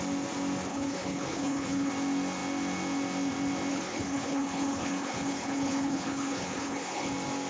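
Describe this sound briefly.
Twin outboard motors of a speedboat running steadily at speed, a constant drone with a strong low hum, over the rush of the wake and wind.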